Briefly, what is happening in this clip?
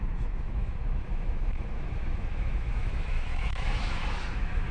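Steady low rumble of road noise inside a moving car.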